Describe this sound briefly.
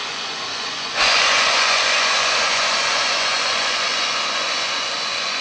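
Steam locomotive venting steam, here BR Standard Class 7 'Britannia' No. 70000 with steam pouring round its front end.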